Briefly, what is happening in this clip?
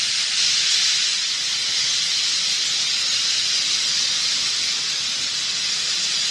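A vast flock of bramblings flying overhead in their thousands: their calls and wingbeats blend into one steady, high hiss.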